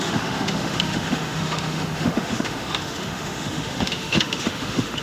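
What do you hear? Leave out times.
Bicycle riding along a paved road: a steady rush of rolling and wind noise with frequent small clicks and rattles from the bike.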